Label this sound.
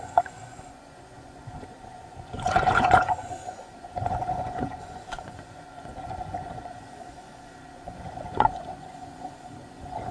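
diver breathing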